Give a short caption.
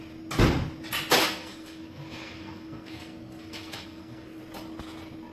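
Handling noise in a metal distribution board enclosure.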